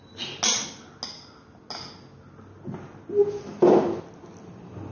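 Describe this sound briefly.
Puzzle pieces knocking and clicking against a glass table top as they are picked up and set down.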